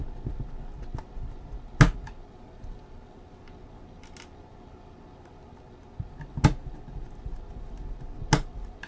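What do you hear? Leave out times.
Irregular plastic clicks and knocks from handling the white plastic casing of a nebulizer compressor as it is worked on by hand, with a few sharper snaps among lighter taps.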